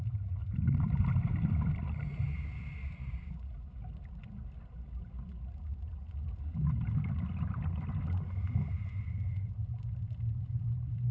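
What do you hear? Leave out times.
Underwater sound of scuba diving.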